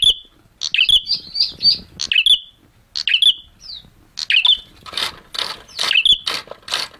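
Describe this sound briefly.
Ashy tailorbird (prenjak merah) calling: repeated sharp chirps in quick bursts, mixed with runs of dry clicking notes, with a couple of short pauses.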